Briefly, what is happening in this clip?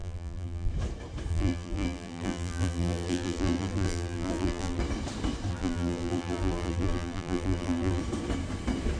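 Tokyo Metro 03 series train rolling slowly by as it pulls into a siding: a steady rumble with the wheels clacking repeatedly over rail joints and points.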